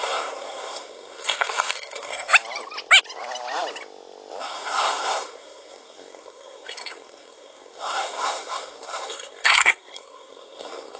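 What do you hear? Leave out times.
Quad bike (ATV) engines revving in short bursts, their pitch rising and falling.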